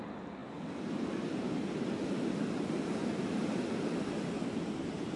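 Heavy storm surf breaking and rushing up the beach in a steady wash of noise that swells louder about half a second in, with wind buffeting the microphone.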